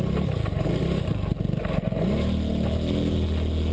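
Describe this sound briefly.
Small off-road vehicle's engine running as it pushes through brush.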